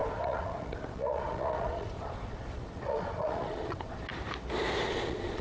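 Siberian husky puppy barking in three short bursts, followed near the end by a brief rustling with a few clicks.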